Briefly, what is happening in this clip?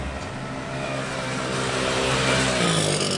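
Racing motorcycle engine revving hard as it passes.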